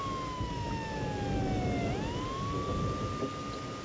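Ambulance siren wailing: one tone that falls slowly for about two seconds, then swings quickly back up and holds, over a low rumble.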